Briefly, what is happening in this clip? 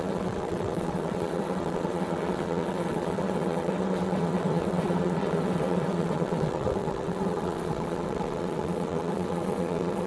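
Steady low engine drone heard inside a vehicle.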